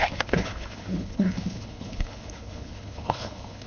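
A dog licking close to the microphone: a scatter of soft wet smacks and clicks.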